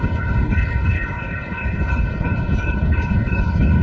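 Railroad grade-crossing bell ringing steadily, about three strokes a second, over the low rumble of a passing freight train of gravel hopper cars, which grows louder near the end.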